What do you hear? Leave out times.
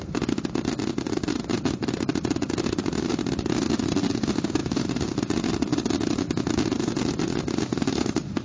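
Fireworks finale barrage: a dense, rapid, continuous volley of bangs and crackle from many aerial shells and cakes firing and bursting at once.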